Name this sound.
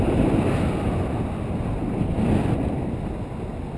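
wind noise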